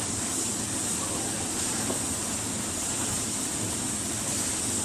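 Steady machinery hiss and hum of a pipeline welding shop, even throughout with no distinct knocks or strikes.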